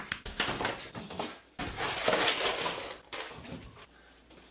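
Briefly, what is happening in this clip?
Household items knocking and clattering as someone rummages hurriedly through a lower kitchen cabinet.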